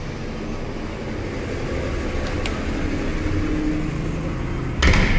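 Road traffic: a steady rumble of passing autorickshaws, buses and cars, with a sharp click a little over halfway through and a short, loud burst of noise near the end.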